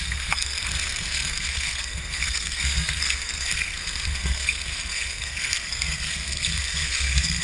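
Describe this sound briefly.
Axial SCX10 scale RC crawler driving over dry leaves: its small electric drivetrain running and its tyres crackling through the leaf litter, with a steady low rumble underneath.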